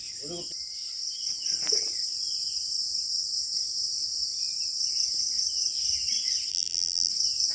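Steady, high-pitched chorus of insects shrilling with a fast, even pulse, with a couple of faint brief calls underneath.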